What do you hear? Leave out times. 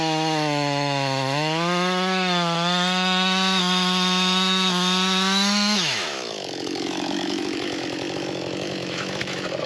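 Husqvarna 562 XP two-stroke chainsaw blipped from idle.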